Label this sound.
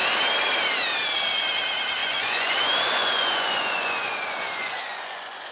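power drill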